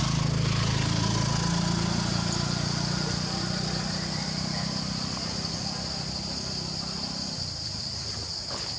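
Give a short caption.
A steady high drone of insects in the forest.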